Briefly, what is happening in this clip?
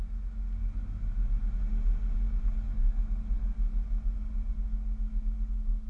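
Dodge Power Wagon pickup driving along a snowy trail, its running gear and engine making a steady low rumble with a steady hum, heard from a camera mounted outside beside the front wheel.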